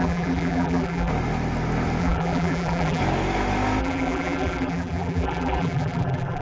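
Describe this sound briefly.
Off-road vehicle engine running under way on a dirt trail.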